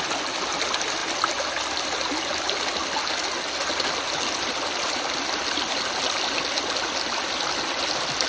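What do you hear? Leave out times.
Shallow rocky stream running over stones and a fallen log in small riffles: a steady, unbroken wash of water.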